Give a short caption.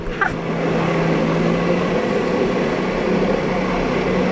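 Jet ski engine running steadily to drive a flyboard through its hose.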